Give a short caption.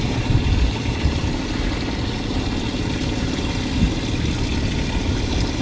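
Boat motor idling steadily, a low, even rumble.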